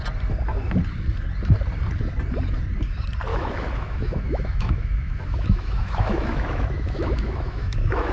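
Small waves sloshing against the hull of a drifting boat in swells a couple of seconds apart, over a steady low rumble, with a few sharp clicks.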